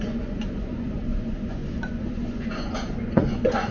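A red renge soup spoon clinking and scraping against a ceramic ramen bowl while scooping up leftover broth and rice, with a sharp knock about three and a half seconds in, over a steady low hum.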